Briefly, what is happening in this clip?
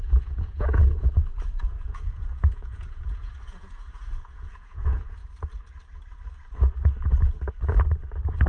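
Footsteps through dry grass and leaves with gear rustling and knocking against a body-worn action camera.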